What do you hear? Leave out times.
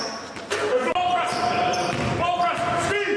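Indoor basketball game: the ball bouncing on a hardwood gym floor among players' voices, in a large echoing hall.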